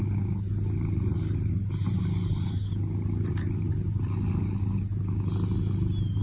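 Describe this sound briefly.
Domestic cat purring steadily, a low continuous rumble that swells and eases in a regular rhythm with its breathing.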